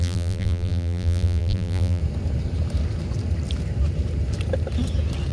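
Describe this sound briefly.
Pit bull-type dog crunching dry kibble from a metal bowl.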